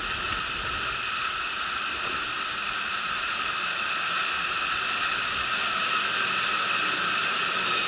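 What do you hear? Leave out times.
Ohmi Railway electric train pulling in along the platform and slowing to a stop.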